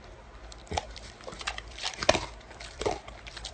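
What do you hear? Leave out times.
Domestic pig chewing a treat taken from a hand, with irregular clicking, smacking mouth sounds.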